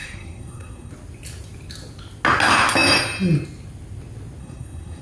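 A metal fork clinking against a ceramic plate: two quick ringing strikes about two and a half seconds in, with faint small clicks around them.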